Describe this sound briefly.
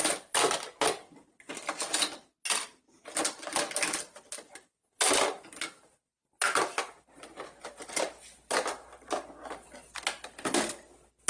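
Plastic toy dishes and utensils clattering and knocking in a toy kitchen sink and dish rack.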